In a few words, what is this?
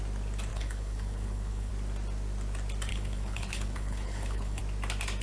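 keyboard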